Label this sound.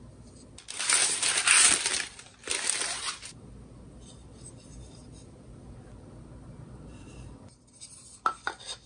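wooden bowl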